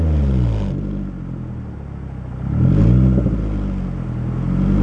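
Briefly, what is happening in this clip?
2011 Scion tC's 2.5-litre four-cylinder engine revved in place through a Descendant aftermarket exhaust. It gives a series of short throttle blips, often two close together, each rising and falling back.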